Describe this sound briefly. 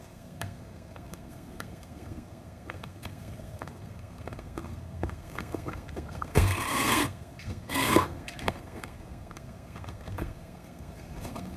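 Thread being drawn through the stitching holes of a leather panel during hand stitching.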